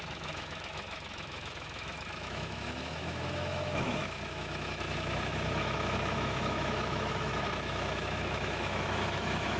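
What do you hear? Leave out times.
Sonalika DI-50 RX tractor's diesel engine revving hard in two surges, its pitch climbing and falling, as the tractor drives up out of the pond through deep mud.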